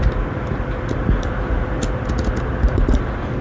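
Computer keyboard in use: scattered, irregular key presses and clicks over a faint steady hum.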